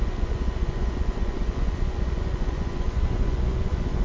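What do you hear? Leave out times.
Room tone.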